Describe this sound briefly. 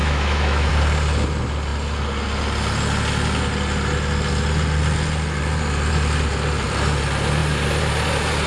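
Volvo A25C articulated haul truck's six-cylinder turbo diesel running steadily as the truck is driven.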